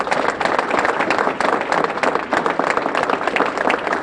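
Audience applauding: many hands clapping steadily without a break.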